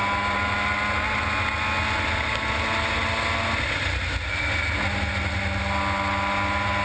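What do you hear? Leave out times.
Formula Mazda race car's two-rotor Mazda rotary engine at racing speed, heard on board. Its note climbs through the revs and steps at a series of gear changes.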